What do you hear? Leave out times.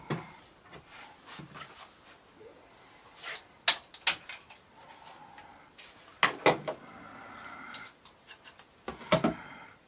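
One-hand bar clamps and wooden pieces handled on a workbench while a frame is clamped up: scattered sharp clicks and knocks, some in quick clusters, as the clamps are set and tightened.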